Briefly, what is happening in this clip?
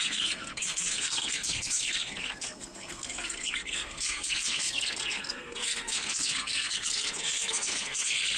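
A flock of budgerigars chirping and warbling at once, a dense, unbroken high-pitched chatter from many birds.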